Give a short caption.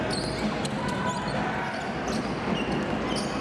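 A basketball bouncing on a hardwood court, with sneakers squeaking over the constant noise of a crowd in a large, echoing sports hall.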